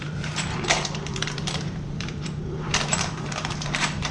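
Light clicks and clinks of small metal hardware being handled, some in quick clusters, over a steady low hum.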